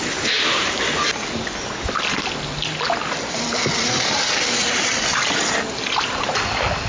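River water trickling and sloshing against a wooden canoe moving through floating water hyacinths, with scattered small drips and splashes. A faint steady high tone comes in near the end.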